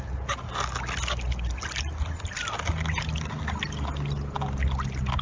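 Water sloshing and splashing in a plastic gold pan held in a tub of water as concentrates are swirled and washed down, in many small irregular splashes over a low steady hum.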